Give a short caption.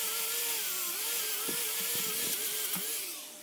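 Small angle grinder with a wire wheel brushing rust off cast-metal electric motor covers: a steady whine with a hissing scrub, its pitch dipping and recovering as the wheel is pressed into the metal.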